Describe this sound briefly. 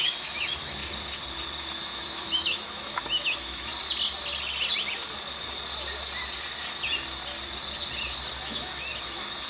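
Outdoor rural ambience: a steady high-pitched insect drone with many short bird chirps scattered throughout, over a low rumble.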